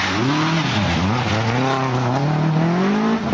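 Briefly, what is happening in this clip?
Toyota Celica GT-Four ST165's turbocharged 2.0-litre four-cylinder engine running hard.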